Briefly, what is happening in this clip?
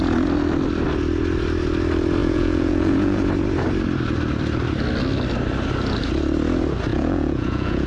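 Off-road dirt bike engine running under load from onboard the bike, its pitch rising and falling as the throttle opens and closes along a rough trail.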